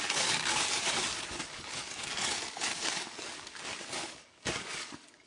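Tissue paper wrapping rustling and crinkling as it is pulled back from a box's contents. It fades after about four seconds, followed by a soft knock and a few light clicks.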